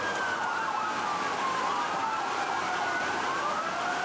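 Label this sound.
siren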